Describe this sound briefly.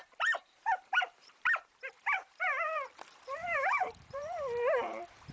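A dog yipping and whining over and over: a quick run of short high yips.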